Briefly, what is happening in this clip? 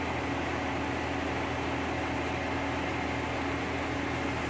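SANY truck crane's diesel engine running steadily, a low, even drone that holds the same pitch and level throughout.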